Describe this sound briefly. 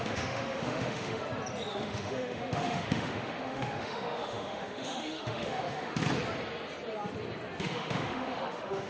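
Indistinct voices chattering in a reverberant sports hall, with a volleyball thudding on the wooden floor now and then in sharp knocks.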